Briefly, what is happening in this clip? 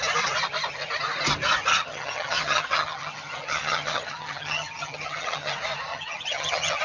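A flock of domestic geese honking and calling all at once, many overlapping voices without a break.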